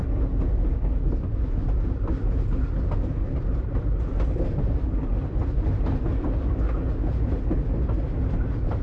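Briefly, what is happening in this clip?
Passenger railroad car rolling along the track: a steady rumble of wheels on rail with scattered clicks.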